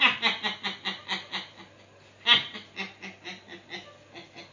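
A man laughing in rapid rhythmic bursts, about four a second, in two bouts; the second begins loudest and gradually trails off.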